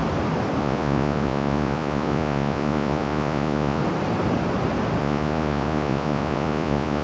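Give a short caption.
Steady rush of a mountain river running over rocks and small rapids.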